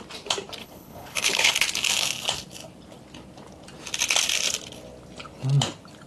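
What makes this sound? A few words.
chewing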